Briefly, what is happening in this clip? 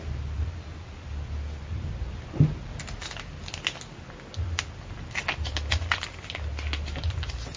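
Clear plastic piping bag crinkling and crackling as it is handled and squeezed.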